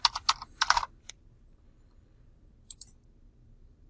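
Typing on a computer keyboard: a quick run of keystrokes for about the first second, then a few single clicks near the three-second mark.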